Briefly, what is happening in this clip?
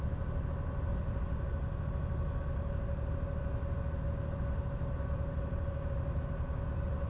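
Semi truck's diesel engine and road noise at a steady drive, holding an even hum with no change in pitch.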